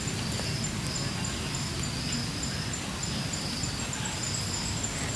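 Insects chirping in short, evenly repeating high-pitched pulses, fairly quiet.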